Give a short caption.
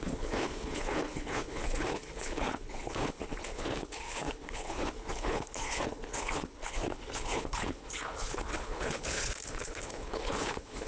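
Crunching of dry, refrozen shaved ice as a slab is bitten and chewed: a dense, steady run of crisp crackles and crunches.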